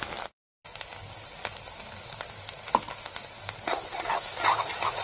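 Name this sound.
frying onions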